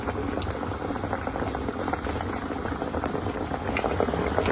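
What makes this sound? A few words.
boiling liquid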